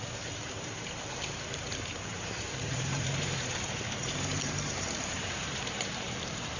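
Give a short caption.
Outdoor car-park noise heard through a handheld camera's microphone while walking: an uneven low rumble of handling noise over a steady wash of vehicle sound.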